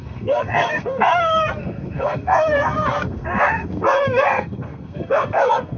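A dog barking repeatedly, about eight times, some barks short and some drawn out for half a second, falling slightly in pitch at the end.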